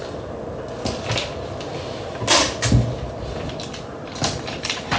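Paper pattern sheet being handled and folded: a few short papery crackles and rustles, the sharpest about halfway through.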